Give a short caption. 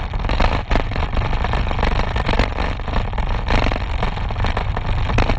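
Wind rushing and buffeting over the microphone of a handlebar-mounted camera on a moving road bike, a steady loud rumble that flickers throughout.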